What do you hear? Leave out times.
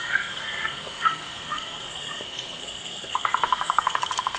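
Forest bird calls.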